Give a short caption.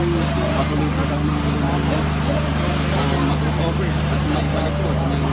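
A steady low engine hum, like a vehicle idling, runs throughout, with indistinct voices of people talking over it.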